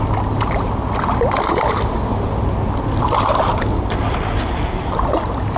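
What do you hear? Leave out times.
Light splashing and sloshing of shallow pond water, in a few brief bursts.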